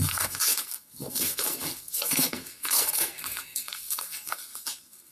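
A handmade squared-notebook-paper packet being torn open and handled: a run of short paper tearing and rustling crackles that die away about five seconds in.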